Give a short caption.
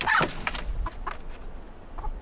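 Pet hens clucking and squawking inside a wooden backyard coop as hands reach in after them.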